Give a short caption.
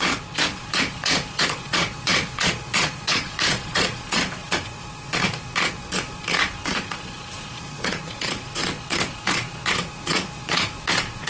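The magazine cap on a Mossberg 535 pump shotgun being unscrewed by hand.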